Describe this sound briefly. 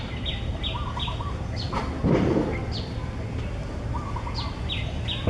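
Birds calling.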